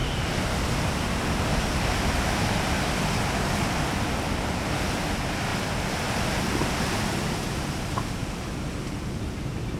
woudsend: midstrjitte - the city, the country & me: wooded area at the ship canal
stormy day (force 7-8), trees swaying in the wind, water laps against the bank
city, the country & me: june 13, 2013